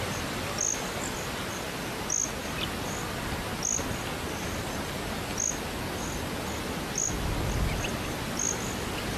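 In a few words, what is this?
insect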